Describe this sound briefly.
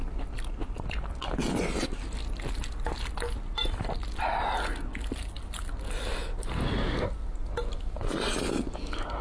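Close-miked eating sounds: chewing and slurping mouthfuls of rice mixed with braised eggplant in sauce, in repeated short bursts.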